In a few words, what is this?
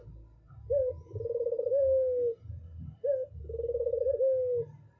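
dove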